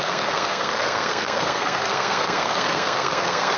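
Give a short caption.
Steady rain falling on a lake, an even hiss.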